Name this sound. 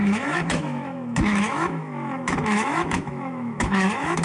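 car exhaust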